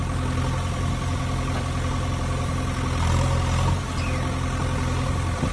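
A heavy engine idling steadily, an excavator engine sound accompanying a toy tracked excavator. A few faint clicks and a brief squeak sit on top of it.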